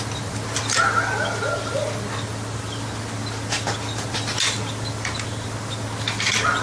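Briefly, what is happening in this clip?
Hard plastic Duplo bricks and toy cars clicking and clacking as a toddler handles them: scattered light taps.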